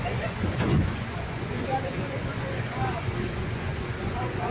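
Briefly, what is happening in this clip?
Steady rain noise with a vehicle engine running beneath it as a low, steady rumble and hum.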